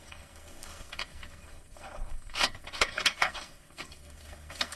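Metal climbing tree stand being handled as its lower platform is fitted to a pine trunk: scattered knocks, rattles and scraping with rustling between them, densest in a cluster of sharp knocks about halfway through.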